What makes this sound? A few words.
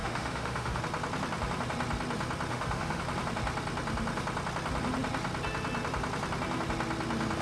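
tractor engine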